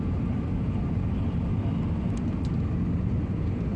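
Steady low rumble of engine and airflow noise heard inside the cabin of an Airbus A320 airliner descending on approach with its flaps extended.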